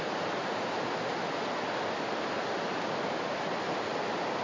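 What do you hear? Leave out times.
Water rushing steadily, an even unbroken hiss and splash like a small waterfall.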